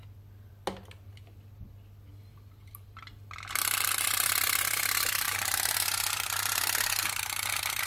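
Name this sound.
pop-pop boat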